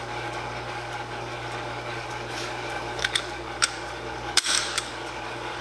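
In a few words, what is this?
stitching machine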